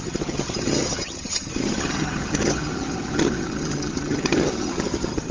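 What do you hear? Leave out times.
Trials motorcycle engine revving in repeated short rises and falls as it works over rough ground.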